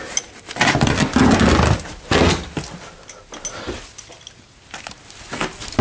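Old carpet being pulled up off its nailed tack strips: irregular bursts of ripping and scraping as the backing tears free of the strips, with a louder thump near the end.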